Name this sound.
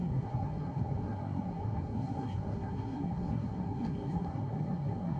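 drone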